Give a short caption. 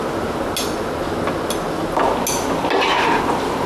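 Stainless steel spoons and chopsticks clinking and scraping against wooden bowls as rice bowls are mixed and eaten: scattered light clicks.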